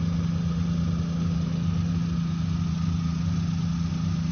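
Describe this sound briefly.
Maruti Suzuki Alto 800's three-cylinder petrol engine idling steadily, heard from beneath the car.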